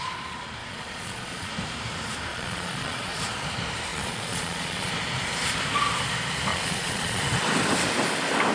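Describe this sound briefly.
Steam locomotive and its train of coaches passing close, with steam hissing and wheels clacking over the rail joints, growing louder as it comes near.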